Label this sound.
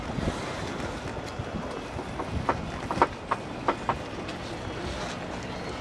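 knocks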